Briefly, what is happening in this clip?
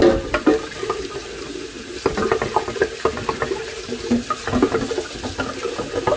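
Kitchen tap running into a stainless steel sink while a black glazed clay kettle is rinsed and scrubbed under it by hand, with knocks and scrapes of the pot against the sink.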